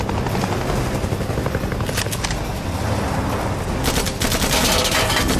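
Rapid automatic gunfire in bursts over the steady drone of a helicopter's rotor. A fast rattle opens, a short burst comes about halfway, and the loudest, densest burst comes near the end.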